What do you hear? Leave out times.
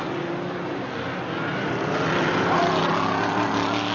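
Several midget race cars running at speed on a short oval, their engines' pitch wavering as they lift and accelerate through the turns.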